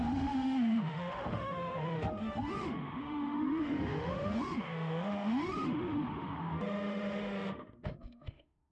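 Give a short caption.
FPV freestyle quadcopter's electric motors and propellers whining at a steady pitch.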